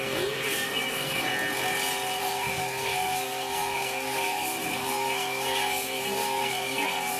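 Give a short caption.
Clog-copying lathe carving a wooden clog from a template. A steady machine whine with several held tones runs over the crackling hiss of the cutter working through the wood.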